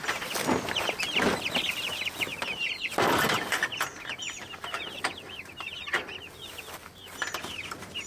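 A flock of young Cornish Cross meat chicks peeping continually, many short high calls overlapping. A brief rustling burst about three seconds in is the loudest moment.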